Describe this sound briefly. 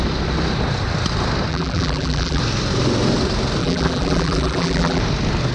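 Go-kart engine running at racing speed, heard from on board the kart, with steady wind rush on the microphone.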